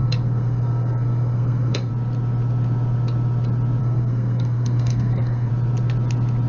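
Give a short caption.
A steady low hum, with faint, scattered clicks from a steel hook pick working the pin stack of a five-pin Vachette euro cylinder under light tension.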